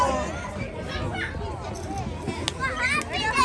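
Young voices shouting and calling out across a soccer field, with a short burst at the start and more calls from about two and a half seconds in, over open-air background noise.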